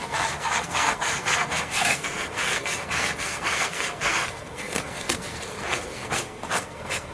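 Paper towel wetted with rubbing alcohol rubbed over a model sailplane fuselage in quick, irregular wiping strokes, cleaning off excess glue that has oozed out of a fresh joint.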